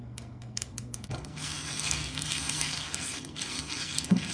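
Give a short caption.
Whole dry spices dropped into an empty nonstick pan: separate light clicks and clinks.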